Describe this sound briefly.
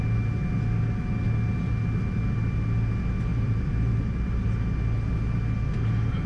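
Cabin noise inside a Boeing 777-300 holding still on the ground: the Rolls-Royce Trent 892 engines running at idle, a steady low rumble with a constant high whine over it.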